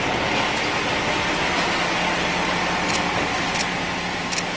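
Police SUVs rolling slowly past in a line: a steady engine hum with tyre noise on pavers, and three brief high ticks in the second half.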